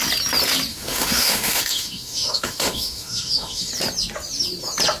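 Dry split firewood being handled and snapped by hand, giving several sharp cracks, the loudest a little past the middle. Small birds chirp over it in quick, short falling notes.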